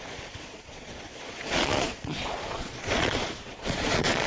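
Dry wheat straw rustling as it is shaken out of a sack onto a plastic tarp, in several short bursts from about one and a half seconds in, with a sharp tap near the end.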